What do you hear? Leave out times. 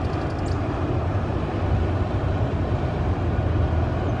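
Low, steady diesel engine rumble of a passing inland tanker ship.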